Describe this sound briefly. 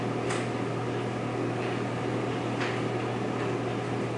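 Steady low hum and fan-like whir under room noise, with a few faint ticks.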